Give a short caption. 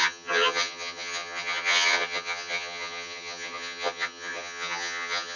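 Hands working on cable connections inside the open side panel of a Clarke MIG welder: scattered clicks, taps and rustles of the cable and metal fittings, with a few sharper knocks.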